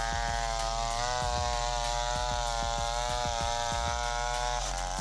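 Gasoline chainsaw running at high revs while ripping a plank lengthwise from a log, with a steady engine note. Near the end the pitch dips briefly and comes back up.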